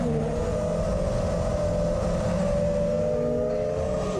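Vortex 230 racing quadcopter's brushless motors whining as heard from the onboard camera: a steady whine of several close tones over rushing noise, dropping in pitch near the end as the throttle comes off.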